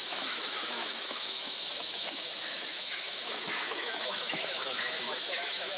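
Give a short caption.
Steady high-pitched hiss of a forest insect chorus.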